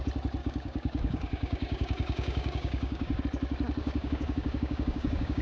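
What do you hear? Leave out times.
Dirt bike engine running hard under throttle, rising and falling in pitch as the rider pulls and eases off.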